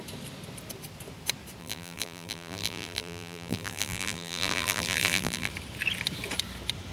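Scattered small metallic clicks and clinks from fingers handling parts at the top of a Kinetic Honda scooter's carburettor, with a short rustling scrape about four and a half seconds in.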